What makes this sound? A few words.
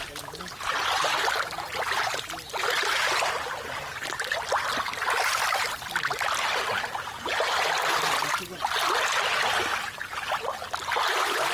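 water splashing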